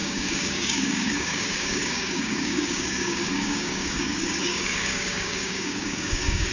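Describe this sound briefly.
Pressure washer running steadily with a rotary patio-cleaner attachment, its spray hissing against concrete paving slabs over the steady hum of the machine's motor and pump.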